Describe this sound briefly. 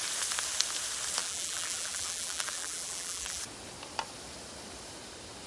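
Sliced potatoes sizzling in a frying pan over a wood camp stove, with scattered sharp crackles.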